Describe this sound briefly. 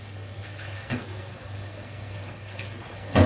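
Belt-driven industrial dough mixer running with a steady hum and occasional metal knocks as it works a batch of wonton dough.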